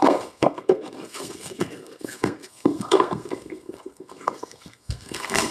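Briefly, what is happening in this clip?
Clear plastic shrink wrap being torn and crumpled off sealed trading-card hobby boxes, with the boxes handled and opened, in irregular rustling bursts.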